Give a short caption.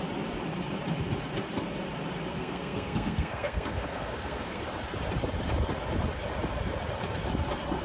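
7¼-inch gauge miniature locomotive, a model of the Midland Railway E class shunter, running along the track with a steady running noise and frequent irregular clicks of the wheels on the rails.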